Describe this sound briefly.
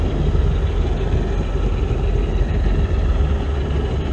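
HO-scale model trains running: a steady rolling rumble of metal wheels on rails with a motor drone.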